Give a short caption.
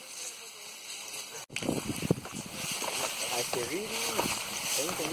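Indistinct voices of people talking.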